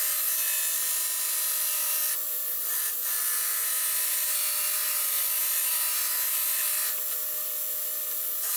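Belt grinder running steadily as a Damascus steel dagger blank is pressed against the belt for rough profiling: a steady motor hum with a hissing grind. The sound shifts abruptly twice.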